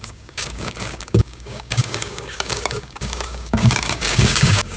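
Plastic wrapping and bubble wrap crinkling and rustling in irregular bursts as hands lift plastic slime tubs out of a package, with a few light knocks.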